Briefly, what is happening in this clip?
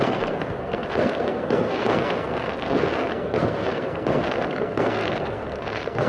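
Fireworks going off overhead: a dense, continuous run of crackling pops and bangs.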